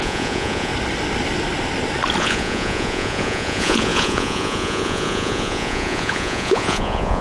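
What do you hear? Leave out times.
Water sloshing and splashing around a landing net lowered into a canal as a pike is released from it, with a few short sharp splashes over a steady watery hiss.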